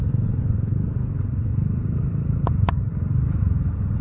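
Motor scooter engine running as it rides up to a railway level crossing, over a steady low rumble. Two short sharp clicks come about two-thirds of the way in.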